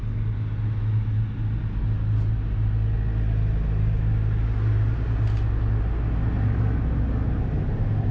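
Steady low rumble and hum of a gondola cabin travelling along the cable-car line, with a brief faint click about five and a half seconds in.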